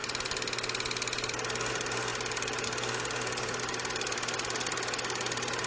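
Film projector running: its mechanism makes a rapid, even clatter over a steady low hum.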